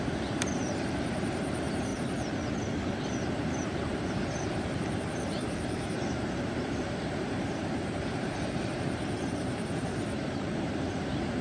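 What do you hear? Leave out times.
Steady low outdoor rumble of pond ambience.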